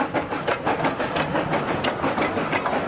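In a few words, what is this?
train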